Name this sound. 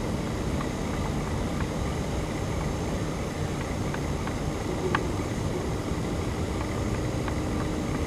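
background noise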